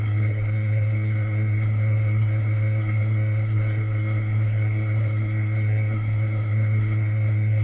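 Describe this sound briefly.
Volvo L70 wheel loader's diesel engine heard from inside the cab, running under load with a deep steady drone while pushing snow.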